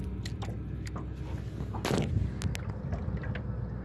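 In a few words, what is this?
phone handling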